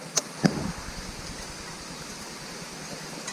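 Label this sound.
rain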